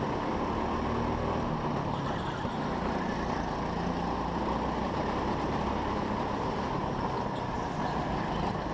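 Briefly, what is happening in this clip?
Go-kart driving at racing speed, heard from on board.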